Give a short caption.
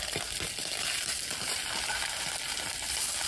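Food frying in a pan: a faint, steady sizzle with scattered sharp pops.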